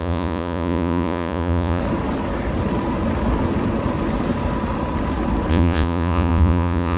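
Steady low rumble of wind and road noise from a road bike rolling along, with two faint clicks about six seconds in.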